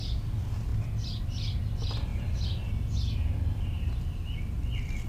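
A bird chirping in the background: a run of short, high chirps a couple of times a second, with a few softer, lower notes near the end, over a low steady hum.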